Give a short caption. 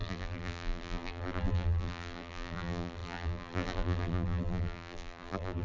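Mountain bike riding fast down a dirt forest trail: tyres rumbling unevenly over roots and ruts, with frequent sharp rattles and knocks from the bike and wind buffeting the microphone.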